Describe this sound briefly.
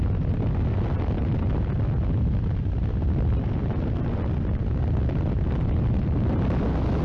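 Biplane's radial engine and propeller running steadily in flight, heard from the open cockpit with heavy wind buffeting the microphone.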